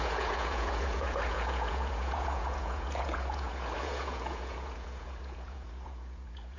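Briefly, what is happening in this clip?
Water trickling and gurgling in uneven swells over a steady low hum.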